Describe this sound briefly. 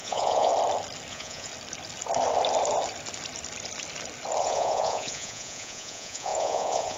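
Cave water ambience.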